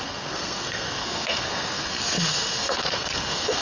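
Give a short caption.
Light clicks and small rattles of a wire hook and a plastic bucket being handled. A couple of isolated clicks come first.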